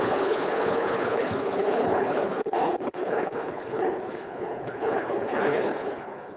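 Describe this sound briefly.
A FIRST Robotics Competition robot's electric motors whirring as it drives.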